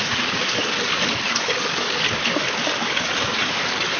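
Heavy rain falling on a concrete yard: a steady hiss of drops splashing on the wet ground.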